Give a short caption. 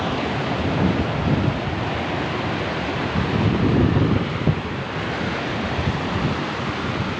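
Muddy floodwater pouring over an edge and rushing through a swollen channel in a steady, loud wash of water.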